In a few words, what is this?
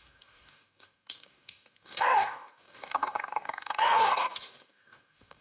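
dog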